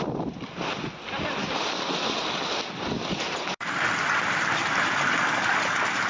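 Storm of heavy rain and hail with gusting wind buffeting the microphone. About three and a half seconds in it cuts to a steady, dense hiss of heavy rain and hail falling on corrugated metal roofing.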